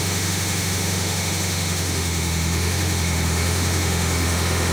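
Small skid-steer loader's engine idling steadily.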